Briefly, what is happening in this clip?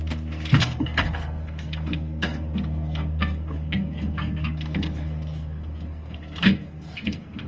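Steel suspension parts and hand tools clinking and knocking as a leaf-spring helper pack is worked into place and lined up against the van's rear spring.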